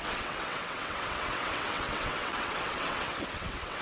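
Heavy rain coming down, a steady loud hiss that swells about half a second in.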